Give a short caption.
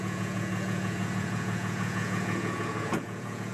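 5.9L Cummins common-rail turbodiesel idling steadily, heard from inside the truck's cab.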